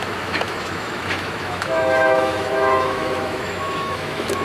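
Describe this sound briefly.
Union Pacific passenger cars rolling slowly on curved track, wheels clicking over the rail.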